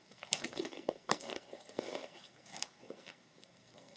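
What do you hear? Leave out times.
Crunching and chewing of a crisp rolled tortilla chip, a scatter of short crackly crunches.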